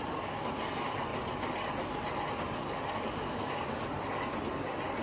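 Automatic welded wire mesh welding machine running: a steady, dense mechanical clatter with faint, evenly spaced ticks.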